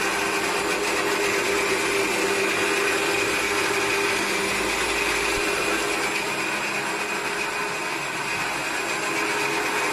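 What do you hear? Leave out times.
Electric mixer grinder with a stainless steel jar blending cooked tomato chutney into a smooth paste.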